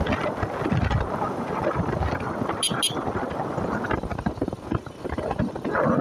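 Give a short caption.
Motorcycle running at road speed, with wind rushing over the microphone.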